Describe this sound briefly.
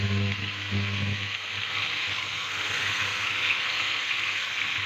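Onion, ginger and tomato sizzling as they fry in a stainless steel pot, stirred with a silicone spatula.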